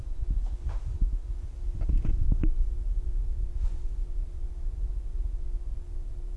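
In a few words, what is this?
weight machine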